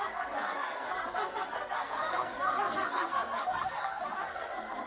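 Several people laughing at once, continuous and overlapping.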